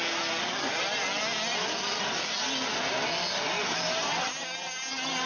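Several 1/5-scale gas RC trucks' small two-stroke engines running at high revs, their pitch repeatedly rising and falling as they accelerate and back off.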